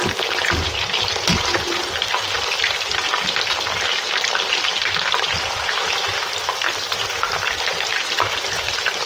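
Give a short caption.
Chicken wings deep-frying in hot oil in a cast-iron kadai: a steady, dense sizzling crackle of small popping bubbles.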